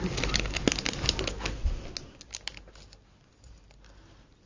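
Small plastic vinegar sachet crinkling and tearing as it is handled and opened, a run of light crackles for about two seconds.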